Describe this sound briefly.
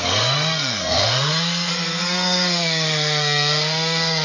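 Two-stroke chainsaw cutting into a teak trunk at full throttle.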